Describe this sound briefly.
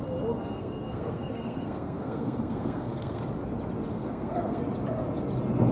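Feral pigeons bathing in shallow water: small splashes and wing flicks in the water over a steady low rush of background noise.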